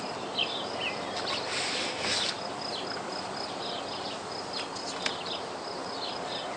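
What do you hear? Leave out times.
Outdoor ambience carried by a steady, high, rapidly pulsing insect chirp.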